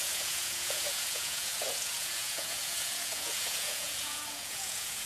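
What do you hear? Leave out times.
Food sizzling in oil in a nonstick frying pan as it is stir-fried, with a steady hiss and scattered clicks and scrapes of the spatula against the pan.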